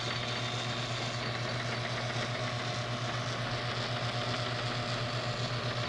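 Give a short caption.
Electric welding arc laying filler onto the top of a worn bolt, a steady buzzing crackle with a strong low hum.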